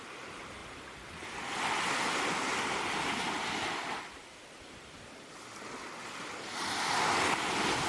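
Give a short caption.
Ocean surf breaking on a beach.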